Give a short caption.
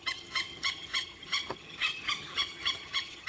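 Black-necked stilt calling.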